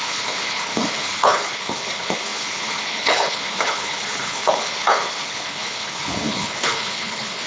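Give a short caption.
A monkey handling crispy fried insects on a ceramic plate and biting into them: scattered sharp clicks and crunches, a dozen or so, over a steady background hiss.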